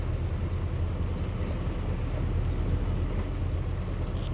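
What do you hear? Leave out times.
Heavy truck's diesel engine droning steadily from inside the cab at low speed, over an even hiss of tyres on the wet road.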